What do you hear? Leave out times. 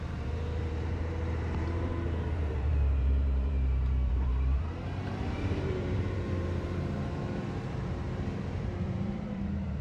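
JCB 435S wheel loader's diesel engine working a maize silage pit, its revs rising and falling over and over as it pushes and lifts the silage with a buckrake.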